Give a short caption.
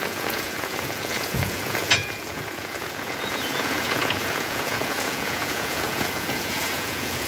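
Monsoon rain falling steadily on a paved lane, walls and rooftops, an even hiss throughout.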